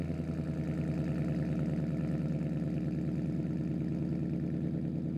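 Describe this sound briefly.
2015 Mustang GT's 5.0 V8 through an SLP Loud Mouth muffler delete.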